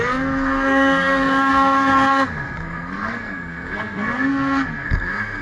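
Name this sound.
snowmobile engine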